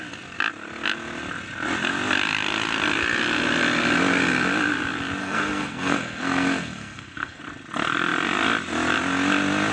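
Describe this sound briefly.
Dirt bike engine revving up and down under a constantly changing throttle, close to the mic.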